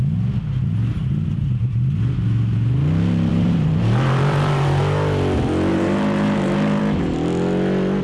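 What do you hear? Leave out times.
Formula Offroad buggy's engine revving hard, its pitch climbing and dropping again and again as the throttle is worked.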